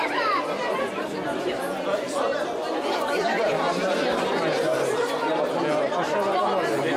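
Crowd chatter indoors: many voices talking at once in a steady, overlapping babble.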